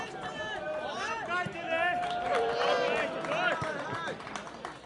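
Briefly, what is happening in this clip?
Several voices calling out and talking across an open football pitch, overlapping.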